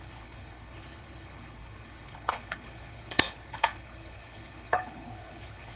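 A few sharp clinks and knocks of metal kitchenware, about five in the second half, the loudest about three seconds in: metal tongs being put down and a frying pan being lifted off a gas stove's burner grate. A steady low hum runs underneath.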